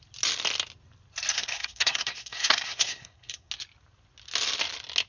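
Hard sea snail shells (sikad-sikad conchs) clattering against each other and the metal wok as they are handled, in about five short bursts of rattling clinks.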